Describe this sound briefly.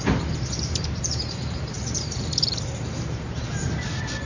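Hummingbirds at a feeder giving quick, high-pitched chips and twitters in short rapid series, over a steady outdoor background.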